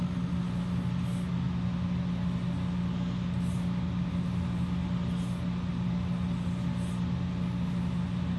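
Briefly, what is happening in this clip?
A steady low hum, like a motor or fan running, at an even level throughout.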